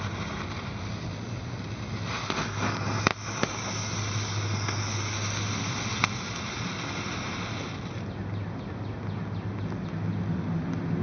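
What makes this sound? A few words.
firework fountain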